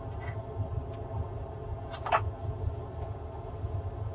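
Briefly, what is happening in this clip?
Hot glue gun and other tools being handled on a work mat: a few sharp clicks and a short scrape.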